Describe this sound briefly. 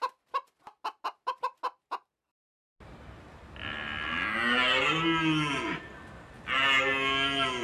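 A string of different animal calls.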